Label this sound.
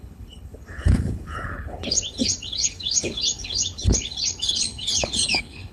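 nestling birds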